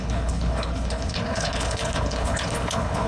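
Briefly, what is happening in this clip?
Old gear oil mixed with water trickling and dripping in thin streams from a loosened transmission side cover, over a steady low hum.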